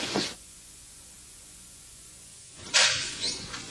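Low steady hiss, broken about three seconds in by a single sharp crack that dies away quickly, with a few short noisy sounds after it.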